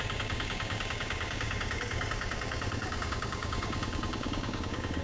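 A motor vehicle's engine idling steadily with a fast, even clatter.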